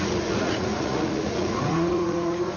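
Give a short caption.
Off-road 4x4 engine revving under load, its pitch rising and falling.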